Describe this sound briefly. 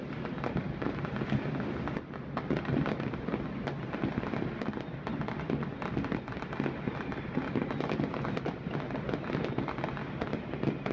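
Fireworks going off all over a city at once: countless overlapping bangs and pops with no let-up.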